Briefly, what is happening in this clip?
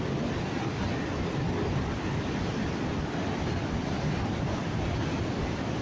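Water rushing through the open spillway gate of a hydroelectric dam's bypass, a steady, heavy, deep rush of churning white water.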